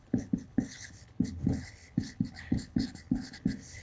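Felt-tip marker writing on paper: a faint, quick run of short strokes, about three or four a second.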